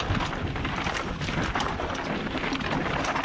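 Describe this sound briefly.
Mountain bike riding down a loose, rocky trail: tyres crunching and clattering over gravel and stones with many small knocks and rattles, and wind rumbling on the microphone.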